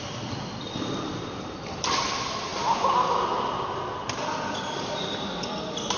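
Badminton rally: three sharp racket strikes on the shuttlecock, about two seconds apart, each echoing in the hall, with short high squeaks from shoes on the court floor in between.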